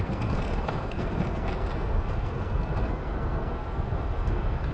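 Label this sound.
traffic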